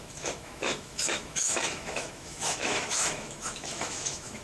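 Crunchy corn snacks, Hot Fries and Flamin' Hot Cheetos, being bitten and chewed: a string of short, sharp crunches at an uneven pace, about one or two a second.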